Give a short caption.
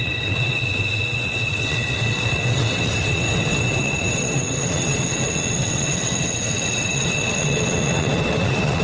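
Model trains running on the layout track.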